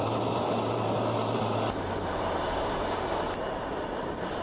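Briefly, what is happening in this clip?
Dry juniper bark being peeled and broken off by hand, a run of faint, irregular crackles and snaps.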